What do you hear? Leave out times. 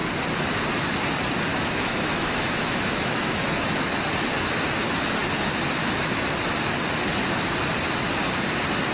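Steady rush of the Brooks River's fast water at Brooks Falls, an unbroken, even roar of water.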